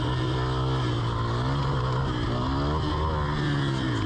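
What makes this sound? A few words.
dirt bike engine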